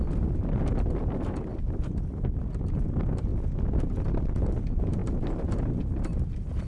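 Gale-force wind buffeting the microphone in a heavy low rumble, over the rapid irregular cracking and clattering of a loose sail and canvas flogging in the wind. The headsail's sheet has pulled its stopper knot out, so the sail is flogging unrestrained.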